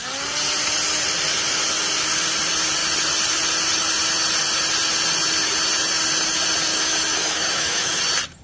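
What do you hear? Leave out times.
Cordless drill with a 9/32-inch bit boring a hole into the edge of a beehive bottom board.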